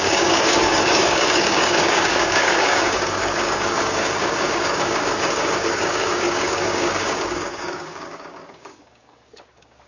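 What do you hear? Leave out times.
Benchtop drill press switched on with a few clicks.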